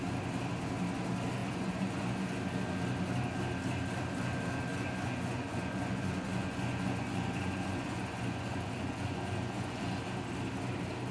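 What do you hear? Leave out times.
A 1962 Chevrolet Biscayne wagon's engine idling at a steady, even pitch.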